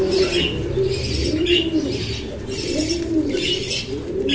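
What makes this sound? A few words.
pigeon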